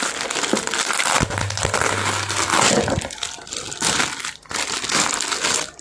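Clear plastic courier bag crinkling and rustling as a small cardboard box is pulled out of it and handled, with a cluster of sharp crackles about one to one and a half seconds in.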